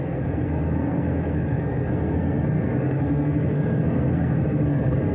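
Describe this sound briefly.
Mercedes-Benz Citaro facelift city bus driving, heard from inside the passenger cabin: a steady engine hum with road noise.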